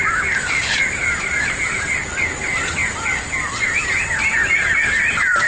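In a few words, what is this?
birds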